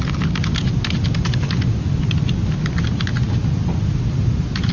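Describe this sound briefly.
Computer keyboard typing in bursts of rapid keystrokes, with short gaps between the bursts, over a steady low hum.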